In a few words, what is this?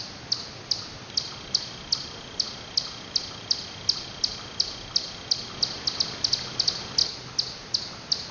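ticking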